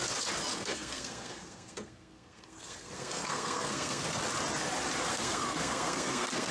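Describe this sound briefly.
1/32-scale slot cars lapping a Carrera track, their small electric motors whining and rising and falling in pitch as the throttles are worked, with scattered light clicks.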